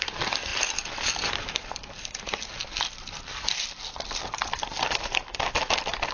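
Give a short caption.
Clear plastic bag crinkling and rustling as it is handled and tipped, with many small clicks and clatters as a bagful of snails in their shells, in a spicy sauce, spills out onto a plate.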